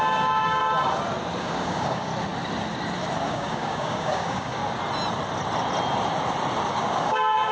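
A two-tone vehicle horn toots twice, each a flat blast just under a second long, one at the start and one near the end, over a steady background hiss.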